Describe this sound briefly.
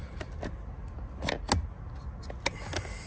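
Scattered light clicks and scrapes of a small pick prying at the steering-wheel airbag module's retaining clips, with plastic and metal parts of the wheel knocking.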